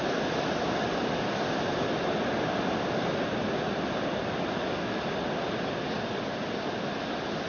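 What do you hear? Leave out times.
Ocean surf washing steadily, swelling and easing slowly.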